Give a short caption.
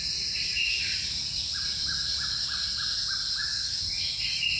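Forest ambience: a steady high-pitched insect drone.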